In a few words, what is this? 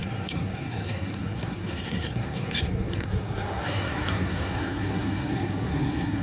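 soil scraping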